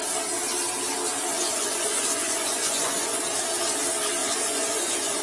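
Water running steadily into a drain to test it after the blockage was cleared, over a low steady hum.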